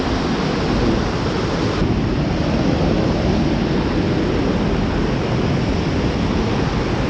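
River water rushing over rocks and small cascades, a steady loud noise that turns slightly duller about one and a half seconds in.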